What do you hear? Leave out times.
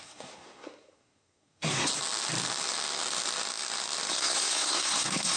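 Arc welder welding a steel winch mount plate.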